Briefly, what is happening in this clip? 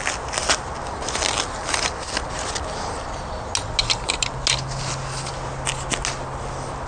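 Foam packing wrap being cut with a pocketknife and pulled off the parts of a camping cot.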